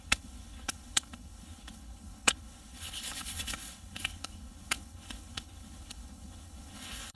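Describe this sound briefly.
Wood campfire crackling, with irregular sharp pops and snaps of varying loudness throughout.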